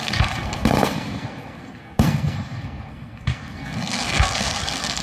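Aerial fireworks shells bursting in a series of sharp booms, about one a second, with crackling sparks between them.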